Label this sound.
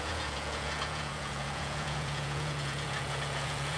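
tractor engine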